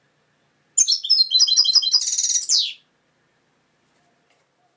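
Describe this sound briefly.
European goldfinch singing.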